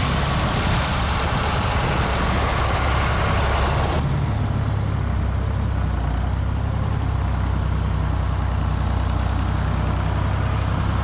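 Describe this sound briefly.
Ford 4000 diesel tractor engine running steadily as the tractor is driven, a low drone.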